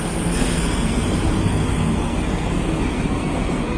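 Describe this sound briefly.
Diesel coach bus engine running as the bus pulls away and drives off.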